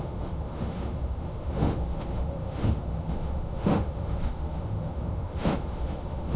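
Muddy Caterpillar suede boots treading and scuffing on a bedcover: about half a dozen soft fabric-rustling steps at irregular intervals, the loudest about three and a half seconds in.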